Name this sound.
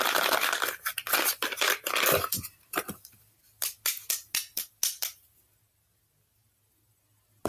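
slime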